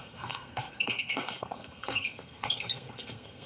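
Metal spoon tapping and scraping against plastic bowls and feeding cups while soft food for pet birds is scooped and spooned out: a series of irregular sharp clinks.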